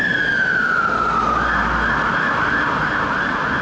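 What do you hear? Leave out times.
Emergency vehicle siren over street traffic.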